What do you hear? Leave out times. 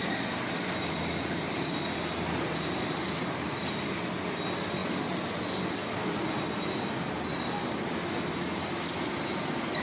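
Compost-screening machinery running: a rotating drum screen and conveyors keep up a steady din full of small clatters.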